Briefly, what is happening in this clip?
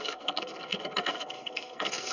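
Household cleaning: a cloth rubbing and scrubbing across the counter and tiles, with scattered clicks and knocks as small items are picked up and set down on the worktop. A faint steady hum runs underneath.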